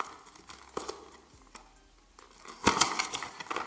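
Hands opening a small cardboard earbuds box: scattered light clicks and taps, then a sharp knock nearly three seconds in and a quick run of rustling clicks as the packaging comes apart.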